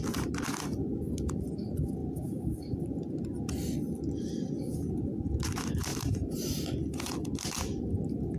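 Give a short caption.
Stickerless plastic puzzle cube being turned by hand during a solve: irregular clicks and clacks of its layers turning, coming in quick runs, over a faint steady background noise.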